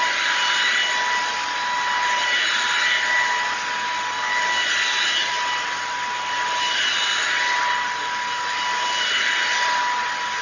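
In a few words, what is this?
vacuum cleaner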